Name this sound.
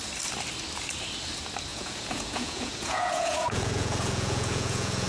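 monkey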